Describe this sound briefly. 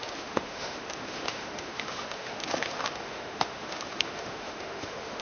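Footsteps on a rocky, leaf-littered forest trail, with irregular crunches and clicks over a faint steady rush of river water.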